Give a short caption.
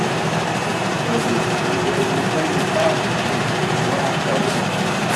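Steady hum of an idling vehicle engine, with faint indistinct voices.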